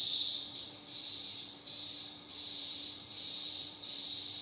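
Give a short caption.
Tweeter speakers in a swiftlet house playing a recorded edible-nest swiftlet call, which lures the birds in to roost and nest.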